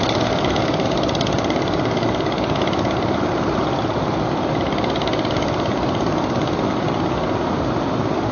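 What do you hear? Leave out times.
Engines of large wooden fishing boats running steadily at close range as the boats push through rough water.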